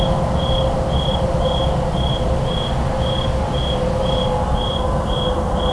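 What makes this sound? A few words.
cricket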